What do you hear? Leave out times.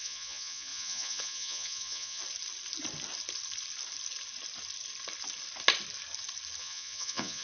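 Beef frying in hot cooking oil.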